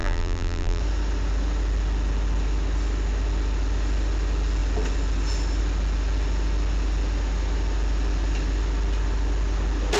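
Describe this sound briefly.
Drilling rig machinery running with a steady heavy low rumble.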